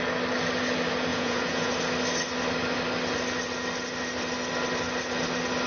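Metal lathe running with a steady motor hum while a boring tool cuts inside a spinning brass-coloured ring, the cut giving a high-pitched hiss. The hiss drops away about two seconds in and comes back louder about a second later.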